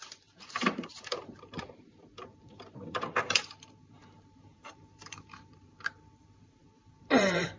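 Light clicks and knocks of plastic toys being handled on a window sill. Near the end comes a short sound whose pitch falls.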